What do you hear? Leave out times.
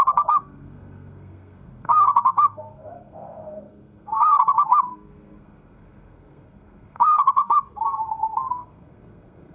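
Zebra dove (perkutut) cooing.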